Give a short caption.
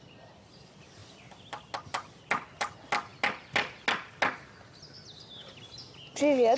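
Hammer driving nails into wooden fence boards.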